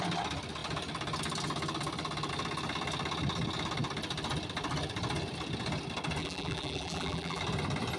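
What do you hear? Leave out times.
Swaraj 744 XT tractor's three-cylinder diesel engine running steadily as the tractor moves slowly.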